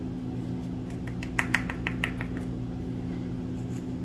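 A quick run of small sharp clicks and taps, about half a dozen in just over a second, as a metal sphere bath bomb mold is worked open by hand, over a steady low electrical hum.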